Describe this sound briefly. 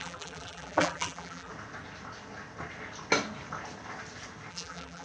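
Wet squelching and rubbing as hands work shampoo lather into a cat's soaked fur.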